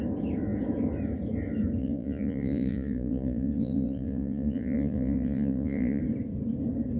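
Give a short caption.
Distant jet airliner flying high overhead.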